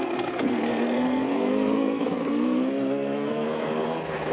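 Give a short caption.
2001 Honda CR250 two-stroke dirt bike engine running under a rider, revving up and falling back again and again.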